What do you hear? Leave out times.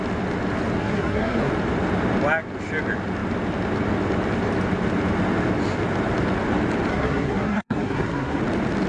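Car driving along a road, heard from inside the cabin: steady engine hum and road noise, with a few short, faint squeaks now and then.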